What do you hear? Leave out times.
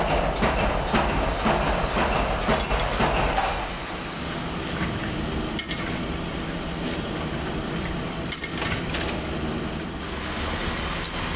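Drill press boring through steel hex nut blanks held in a jig under a stream of coolant: the machine runs steadily while the bit grinds through the metal, with metallic clinking throughout. The sound changes abruptly a few times.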